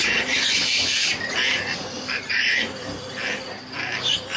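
Newborn piglets squealing in short, high-pitched bursts, again and again at irregular intervals, over a faint steady hum.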